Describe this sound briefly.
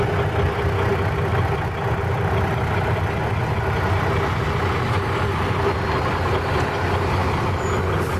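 A fire truck's engine running steadily, with a low hum and steady whining tones.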